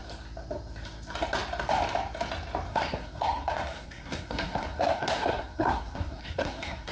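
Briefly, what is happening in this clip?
A silicone-coated wire whisk beating a liquid marinade in a plastic food container: fast, uneven clicking and tapping strokes.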